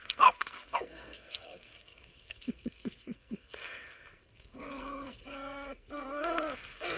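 Young Labradoodle puppies whimpering and yelping: a sharp yelp or two in the first second, a quick run of short yips around the middle, then three drawn-out whines near the end.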